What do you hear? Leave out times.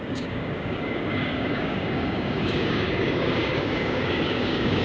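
Distant rumble of a Boeing 747's four jet engines cruising high overhead, growing steadily louder.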